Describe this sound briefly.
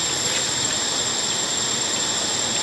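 A steady, high insect drone, with two short runs of chirping calls.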